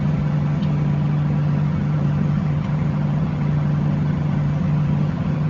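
A running engine drones steadily and evenly, with two faint clicks about one and three seconds in.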